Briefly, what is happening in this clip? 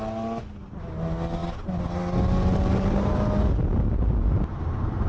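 Mazda RX-7's twin-rotor rotary engine at full acceleration, heard from inside the cabin.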